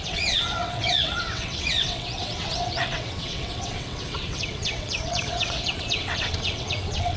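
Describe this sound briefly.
Birds calling and chattering.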